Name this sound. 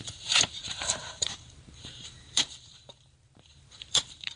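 hoof nippers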